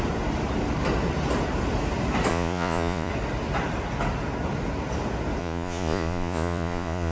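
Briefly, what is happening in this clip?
R46 subway train pulling out of the station, running with a steady rumble and sharp clicks of its wheels over the rail joints.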